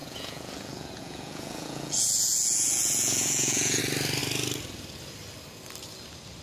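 Loaded truck driving slowly past close by, its engine swelling to loudest about halfway through and then fading. A high hiss starts about two seconds in and lasts about two seconds.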